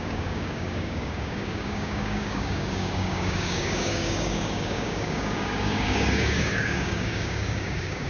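City street traffic: motor vehicles running along the road in a steady hum, with one passing a little closer and louder about five and a half seconds in.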